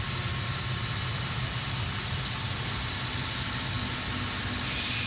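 Steady low mechanical drone of the powered-up CNC router and its equipment, with a hiss coming in near the end.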